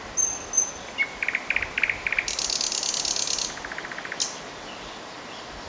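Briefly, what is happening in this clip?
Nightingale singing.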